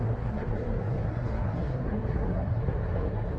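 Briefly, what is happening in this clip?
Loud, steady wind roar buffeting the handlebar-mounted camera's microphone as a road bike descends at about 40 mph.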